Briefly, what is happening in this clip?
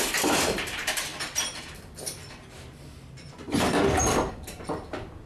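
Hand-operated chain hoist ratcheting and its chain rattling as it lifts an engine out of a car.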